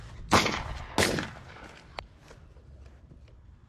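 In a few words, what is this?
nerf blaster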